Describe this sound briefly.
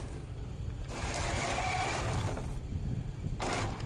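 Electric motor and gears of a 1:10 RC drift car whining in bursts as it accelerates across a concrete floor.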